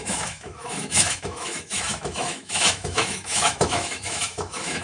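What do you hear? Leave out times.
Hand plane cutting shavings along the edge of a wooden piece in quick, repeated strokes.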